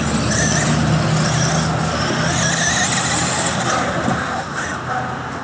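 Radio-controlled model cars running on a dirt track, their motors whining up and down over a steady low hum; the sound cuts off abruptly near the end.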